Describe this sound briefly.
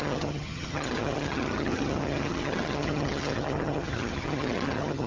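Wind buffeting the camera microphone while a mountain bike descends a downhill track at speed, a loud, steady rush of noise with a low rumble from the ride.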